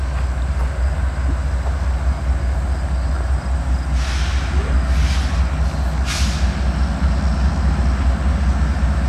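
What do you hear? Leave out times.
Union Pacific diesel locomotives approaching slowly at the head of a freight train, a steady low engine rumble that grows slightly louder as they near.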